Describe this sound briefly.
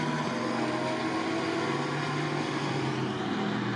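GT3 race car engines at full throttle through a corner, several cars overlapping: repeated rising revs broken by upshifts as they accelerate away, one car after another.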